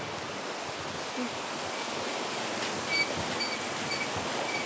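Steady rush of river water flowing under a suspension footbridge. In the second half, a faint high chirp repeats about twice a second.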